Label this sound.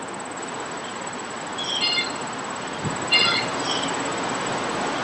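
chirps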